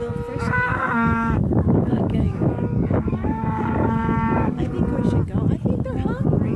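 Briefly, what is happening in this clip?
Several black beef cattle, cows and calves, mooing one after another and at times over each other.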